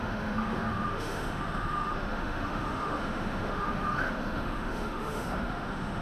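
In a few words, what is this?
reversing alarm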